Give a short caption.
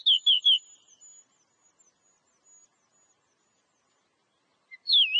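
Female Oriental magpie-robin calling.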